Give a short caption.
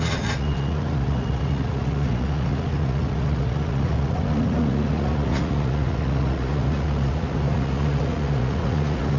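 Heavy diesel engines of a John Deere backhoe loader and a cold-milling machine running steadily.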